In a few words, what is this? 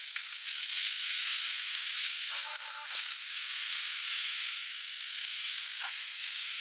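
dry foliage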